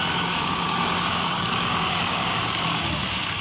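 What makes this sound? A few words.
tractor engine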